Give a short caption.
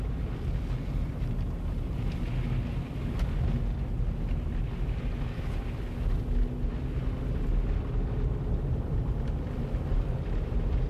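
Steady low engine and road rumble of a car being driven, heard from inside the cabin.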